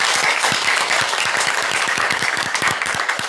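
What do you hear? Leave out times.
A small audience applauding, with separate hand claps heard in a dense, steady patter.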